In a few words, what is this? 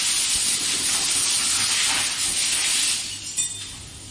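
pressure washer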